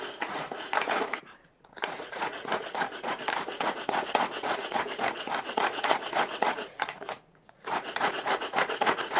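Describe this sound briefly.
Flipkart SmartBuy pull-cord mini chopper being worked: the cord is pulled and wound back again and again while the blades spin through chunks of onion and green chilli in the plastic bowl.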